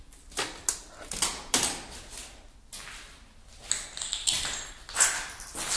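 Irregular taps, clicks and scuffs of someone moving about on a debris-strewn floor while handling a phone.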